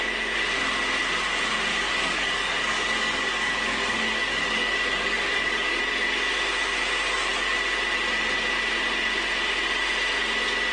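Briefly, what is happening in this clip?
Wood lathe running with a turning tool cutting a spinning log of old, dry chestnut down to a cylinder.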